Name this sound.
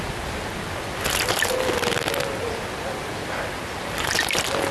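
bird bathing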